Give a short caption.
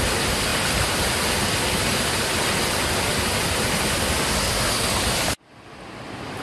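Mountain stream rushing over boulders, a steady rush of water.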